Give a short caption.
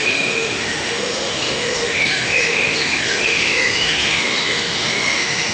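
Nature soundscape of many birds chirping and calling in short sliding notes, with insects buzzing now and then, over a steady background hiss.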